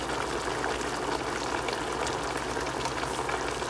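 Steak strips with peppers and carrots simmering in sauce in a stainless steel pot: a steady bubbling hiss with faint small pops.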